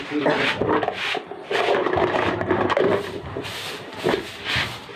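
Plastic cups and a plastic pitcher being handled close by, rubbing and scraping on the tabletop in irregular strokes.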